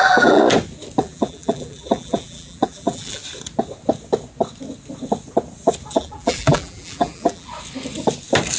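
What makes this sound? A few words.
chicken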